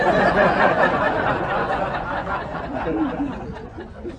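People's voices with laughter, starting suddenly and fading out near the end.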